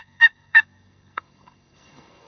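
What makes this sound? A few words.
turkey call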